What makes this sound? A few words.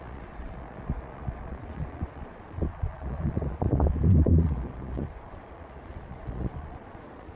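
blue tit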